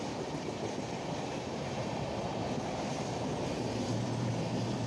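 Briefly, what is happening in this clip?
Electric locomotive of an express train sounding a long horn blast as it runs through a station at speed.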